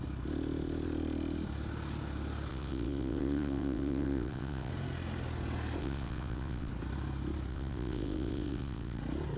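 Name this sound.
dirt bike engine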